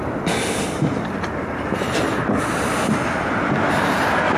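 Footsteps on a barge's steel deck, soft thumps about every half second to second, over a steady rushing background noise that grows a little louder near the end.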